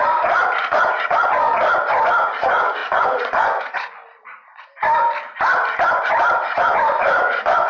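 Dog barking over and over, loud and nearly continuous, with a short lull about four and a half seconds in before the barking starts again.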